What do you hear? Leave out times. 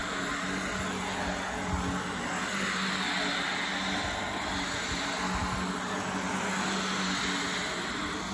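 LG CordZero cordless stick vacuum running on carpet, its powered nozzle's brush roll agitating the pile: a steady motor whine over a low hum.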